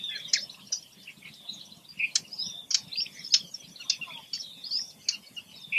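Small birds chirping and twittering throughout, with a handful of short, sharp clicks at irregular intervals.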